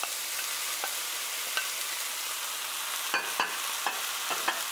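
Chicken, onion and sliced sausage sizzling in a frying pan, with a steady hiss. Scattered clicks and taps come as the sausage pieces go in and are pushed around in the pan, most of them in the second half.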